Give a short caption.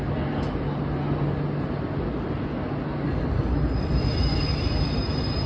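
Subway train running through a tunnel, heard from inside the car.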